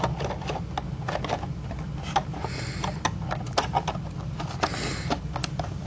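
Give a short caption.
Handling of a cardboard box as items are packed back into it: scattered knocks, taps and rustles, irregular throughout, over a steady low hum.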